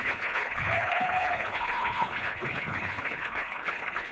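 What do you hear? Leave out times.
Audience applauding.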